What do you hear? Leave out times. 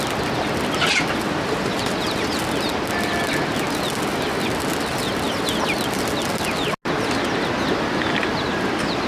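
Domestic chickens clucking around a farmyard, with short high chirps of small birds over a steady background hiss.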